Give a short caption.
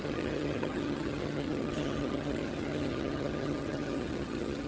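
Steady low rumble of room tone in a large gallery hall, like a ventilation hum, with no distinct sounds standing out.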